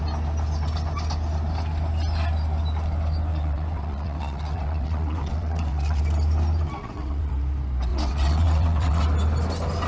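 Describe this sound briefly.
Komatsu bulldozer's diesel engine running steadily under load.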